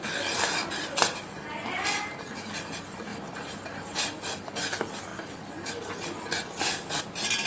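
A spoon stirring dissolving agar agar in a stainless steel pot, scraping and tapping against the metal sides and bottom in an irregular run of scrapes and clinks.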